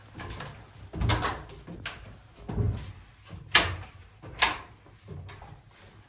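Footsteps and knocks of a person climbing a wooden ladder, spaced irregularly, with two sharp knocks a little past halfway through.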